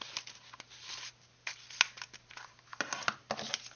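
Thin cardboard and paper rustling and scraping as a thick card sleeve of instruction papers is opened and handled, with a sharp tap about two seconds in and a run of rustling near the end.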